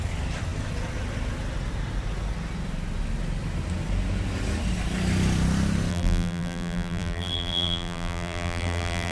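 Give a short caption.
Busy street traffic: motorcycle and auto-rickshaw engines rumbling past.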